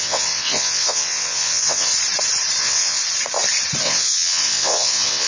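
Onion-tomato masala sizzling in an iron kadai with a steady hiss, while a steel ladle stirring it knocks and scrapes against the pan in short, irregular clicks.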